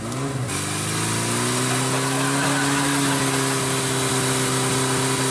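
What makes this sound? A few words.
motorcycle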